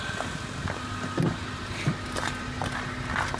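Honda Accord 2.4-litre four-cylinder idling steadily in the background, with a few irregular knocks and footsteps over it; the loudest knock comes about one and a half seconds in.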